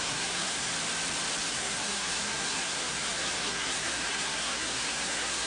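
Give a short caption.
MZ motorcycle riding along at steady speed, a loud rushing noise, mostly wind on the microphone, over the steady drone of the engine.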